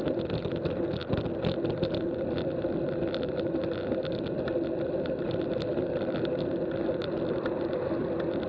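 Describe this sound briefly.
Steady drone of wind and road noise picked up by a bicycle-mounted Garmin VIRB action camera while riding on a road.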